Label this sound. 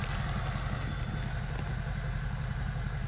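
truck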